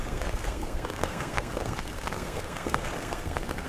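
Footsteps of a person walking at a steady pace, about two steps a second, over a low rumble.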